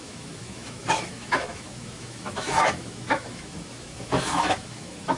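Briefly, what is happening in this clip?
USB thumb drives being stood on end one by one on a tabletop.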